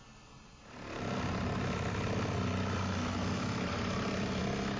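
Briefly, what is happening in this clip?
Cordless drill with a quarter-inch bit boring through a plastic skimmer faceplate and the fiberglass pool wall.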